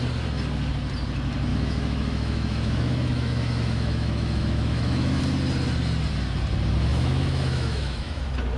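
Rock-crawling buggy's LS1 V8 engine revving up and down under load as it climbs over boulders, its pitch rising and falling a few times.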